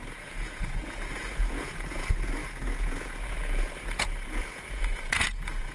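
Dirt bike engine running as it rides a rough, overgrown trail, heard through a helmet camera with wind and rattle noise over it. A sharp knock comes about four seconds in and a louder clatter about a second later.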